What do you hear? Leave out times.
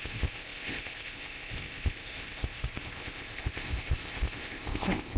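Stick (MMA) arc welding with a 4 mm electrode on a MultiPro MMAG 600 G-TY inverter welder. Over a faint steady hum and a few light clicks.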